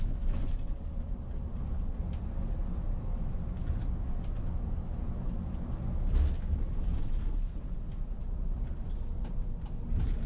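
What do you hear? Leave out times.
Coach engine and tyre rumble heard from the front of the bus cabin while driving.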